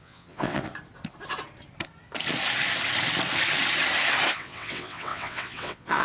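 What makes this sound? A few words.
water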